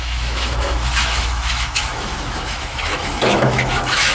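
Metal spatula scraping over the steel top of a Blackstone flat-top griddle in several strokes, spreading a thin coat of oil over the seasoned surface after cleaning. The loudest, sharpest stroke comes about three and a half seconds in.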